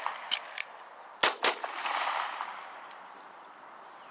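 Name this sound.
pistol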